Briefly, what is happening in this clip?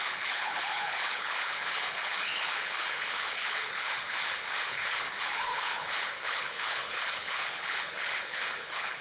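Large concert audience applauding.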